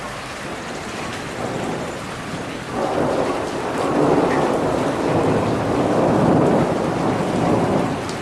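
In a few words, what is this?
thunderstorm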